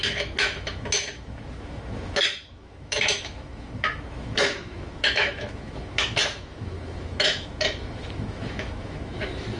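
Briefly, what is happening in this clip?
A steel wrench and hex key clink against the nut and stud of a new ball joint as the nut is run down onto a lower control arm. The sound is a series of sharp, irregular metal clicks, some coming in quick clusters.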